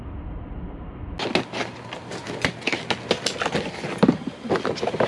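A muffled low rumble, then from about a second and a half in a rapid, irregular run of clicks, clatters and knocks.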